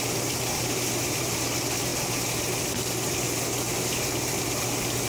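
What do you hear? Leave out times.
Steady hum of a water pump with water running and circulating in a holding tub, unchanging throughout.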